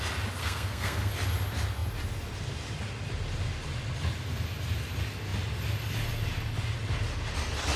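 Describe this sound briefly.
Freight train rolling past.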